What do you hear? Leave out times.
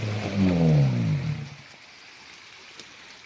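Small engine of an off-road Trudovec running steadily.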